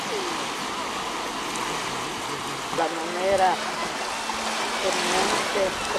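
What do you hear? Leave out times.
Small waves breaking and washing onto a sandy beach: a steady rush of surf.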